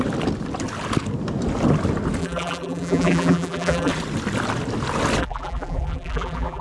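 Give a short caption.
Kayak out on the river: water splashing and washing with uneven surges, typical of paddle strokes, with wind buffeting the microphone.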